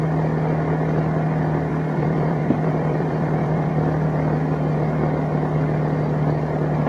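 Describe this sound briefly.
Engine of a small snow vehicle running at a steady cruising speed: a constant, even drone with rushing noise underneath, unchanging throughout.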